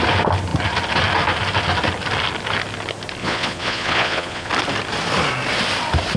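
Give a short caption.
Plastic bag crinkling and rustling, broken by irregular knocks and clunks against a plastic barrel as bags of table scraps are handled and emptied into it.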